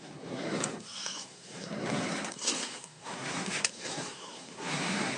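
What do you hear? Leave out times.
A person blowing in repeated long breaths on glowing char-cloth tinder in a nest of straw, coaxing it into flame.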